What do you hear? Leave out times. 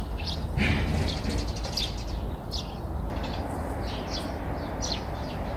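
Small birds chirping over and over, many short chirps throughout, over a steady low rumble.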